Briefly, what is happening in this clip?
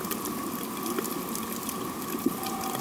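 Underwater ambience of a shallow coral reef: a steady hiss with scattered sharp clicks and pops, four of them much louder than the rest.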